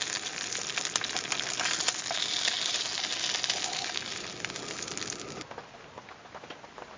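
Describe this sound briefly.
Pork belly frying in a pan.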